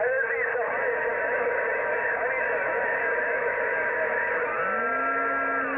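President HR2510 radio tuned to 27.085 MHz, its speaker putting out static and garbled voices from the channel. A steady whistle sets in about a second in, and sliding whistles follow near the end.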